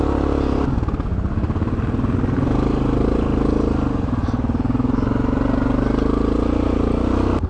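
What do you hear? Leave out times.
Yamaha Grizzly 700 ATV's single-cylinder four-stroke engine running under way, its note rising and falling with the throttle.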